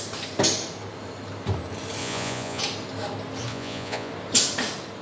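Pneumatics of a robotic gauging cell: about six short, sharp air hisses and clicks as the robot's air-operated gripper and the gauge's cylinders actuate to place and release an injector nozzle, over a faint steady machine hum.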